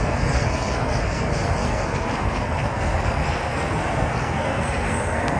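Outdoor ambience: a steady low rumble with a faint high hiss over it.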